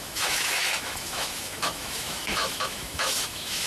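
Scuffing and rustling of clothes and feet as people shift about and sit down, with a single sharp knock about two and a half seconds in.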